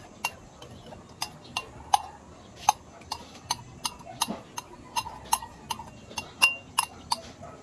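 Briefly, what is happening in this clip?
Metal spoon clinking and scraping against a glass bowl in quick, irregular strokes, some ringing briefly, while mashing tableya cocoa tablets to dissolve them.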